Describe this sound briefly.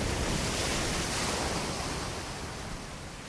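Sea waves breaking and washing in the shallows.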